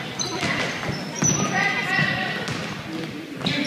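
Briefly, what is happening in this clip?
Youth basketball game in a gym: a basketball bouncing on the hardwood court, with players and spectators calling out over it.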